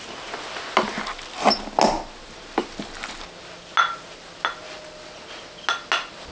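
Rice paddle scooping cooked rice from a rice cooker's inner pot into a ceramic bowl: a string of about eight light clicks and taps, the loudest about two seconds in, with a couple of short ringing clinks of the paddle against the bowl or pot.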